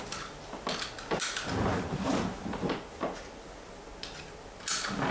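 Three-point seatbelt being fastened: scattered sharp clicks of the metal tongue and buckle latching, with rustling of the belt webbing, and a louder shuffle about four and a half seconds in.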